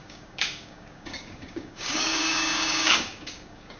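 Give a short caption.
Cordless drill-driver driving screws into a metal desk-leg frame.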